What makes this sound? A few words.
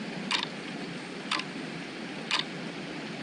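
ticking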